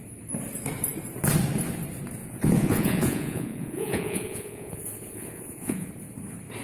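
Two loud, dull thumps about a second apart, from a horse knocking a large rubber exercise ball, then quieter rustling in the sand.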